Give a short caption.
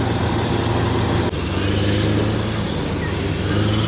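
Sunflower threshing machine running steadily, its engine humming while belts, pulleys and chain drives turn.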